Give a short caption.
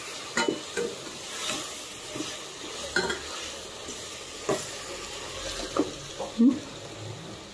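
Sliced onions sizzling in hot oil in a stainless steel pot.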